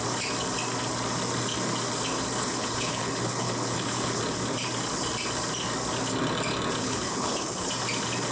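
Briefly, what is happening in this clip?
A steel knife blade pressed against a spinning wire wheel on a belt-driven, motor-powered arbor. It makes a steady, harsh brushing noise over a low, even motor hum as the wire wheel scrubs scale off the freshly hardened file knife so the temper colours will show.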